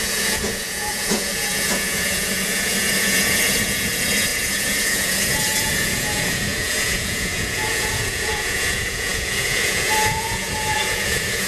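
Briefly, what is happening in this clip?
Narrow-gauge steam tank locomotive No. 190 'Lyd' hissing steam steadily as it runs light over the rails.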